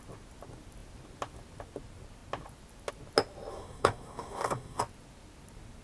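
Light, irregular clicks and taps of a tiny photo-etched brass part and a flat steel bending blade being handled on a hard work surface, with a short scraping just after four seconds in. The loudest two clicks come about three and four seconds in.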